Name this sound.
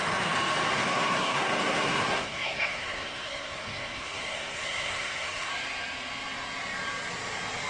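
hair dryer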